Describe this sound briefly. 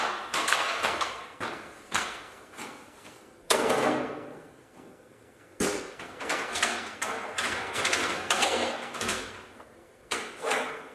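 Handling noise from plastic air-line tubing being fed through a length of conduit.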